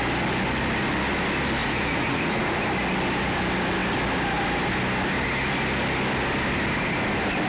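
Rental go-kart engine running loud and steady under the driver, heard from on board as the kart laps the track through corners.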